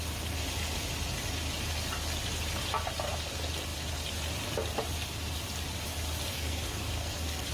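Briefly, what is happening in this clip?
Sirloin steak sizzling in a hot frying pan.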